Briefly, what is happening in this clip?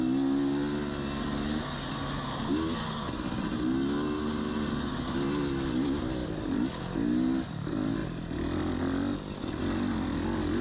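2021 Husqvarna TE250i two-stroke dirt bike engine revving up and down over and over as the throttle is opened and closed while riding.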